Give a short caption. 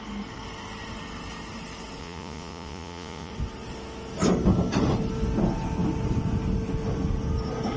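Vertical straw baler running with a steady machine hum.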